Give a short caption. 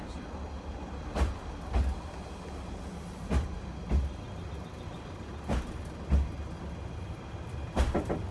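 Asa Kaigan Railway DMV, a bus-based dual-mode vehicle, running on rails in rail mode, heard from inside the cabin: a steady low engine drone with irregular knocks and clatter from the track.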